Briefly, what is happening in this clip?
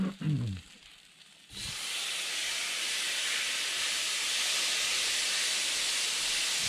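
A run of about a dozen sharp, ringing knocks.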